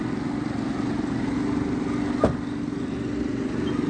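An engine running steadily with a low, even hum, and a single sharp click about two and a half seconds in.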